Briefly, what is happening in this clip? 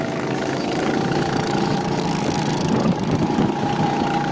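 Go-kart engine running steadily under way, its note holding level.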